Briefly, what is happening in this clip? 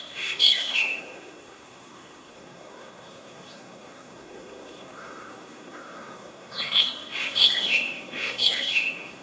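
Black-collared starling calling: faint scattered chirps.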